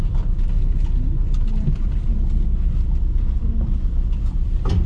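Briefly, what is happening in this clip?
Low, steady rumble of the coach's Scania diesel engine, heard inside the passenger cabin as the coach moves slowly through the terminal bay.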